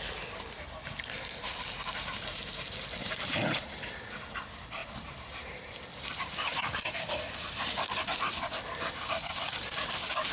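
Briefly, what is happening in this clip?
Two dogs, a young puppy and an older dog, play-fighting: panting and scuffling through dry grass.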